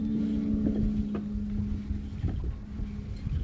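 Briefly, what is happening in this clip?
Bow-mounted electric trolling motor humming steadily, with wind rumbling on the microphone.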